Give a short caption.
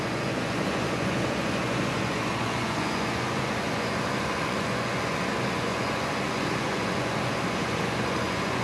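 Ship's diesel generator set running at a steady constant speed: a loud, unchanging engine-room drone with a steady hum in it.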